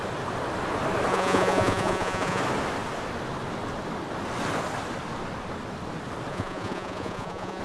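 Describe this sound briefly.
Small waves breaking and washing up a sandy beach.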